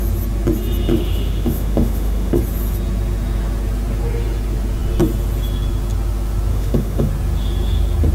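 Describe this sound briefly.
Stylus writing on an interactive display screen: irregular taps and short scratches as equations are written by hand, over a steady low hum.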